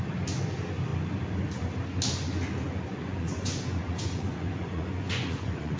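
Steady low roar of a commercial kitchen, with about six short, sharp hissing noises spread through it.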